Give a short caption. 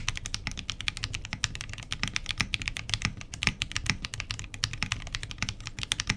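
Rapid, continuous typing on a Ginkgo65 Pro custom mechanical keyboard: lightly lubed Cookies and Cream tactile switches in an aluminium plate on aluminium gaskets with no foam and a flex-cut PCB, under PBT keycaps.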